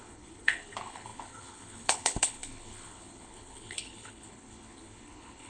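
Raw eggs being cracked into a stainless steel bowl: sharp clicks and taps of eggshell against the steel, with a quick cluster of three about two seconds in.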